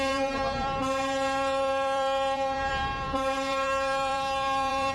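Tugboat horn sounding in long, steady blasts, with short breaks about a second in and again after about three seconds, over a low rumble.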